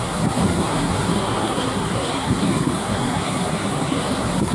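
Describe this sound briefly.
Engines of motorised outrigger fishing boats running hard as the boats push out through breaking surf, over the steady rush of waves.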